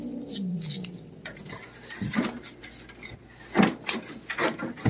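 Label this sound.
cat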